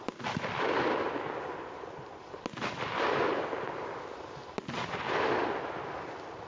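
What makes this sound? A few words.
fireworks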